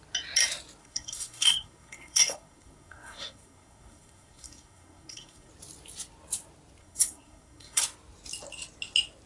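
A fork and chopsticks clicking against plates and a bowl while noodles are lifted and served: a few sharp single clicks scattered through, with faint small sounds between them.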